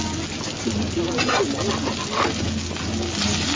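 Okonomiyaki sizzling on a flat iron griddle, with two short clatters of metal spatulas against the griddle; the sizzle gets louder near the end.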